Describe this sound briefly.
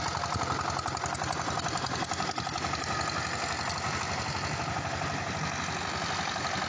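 Two-wheel power tiller's single-cylinder diesel engine running steadily with a rapid firing beat as it ploughs through wet paddy mud.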